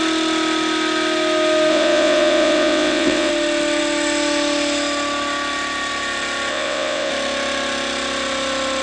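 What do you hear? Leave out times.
Muller magnet-motor replication running at a few thousand RPM on its transistor driver, giving off a steady whining tone with several overtones that slowly falls in pitch as the rotor gradually slows.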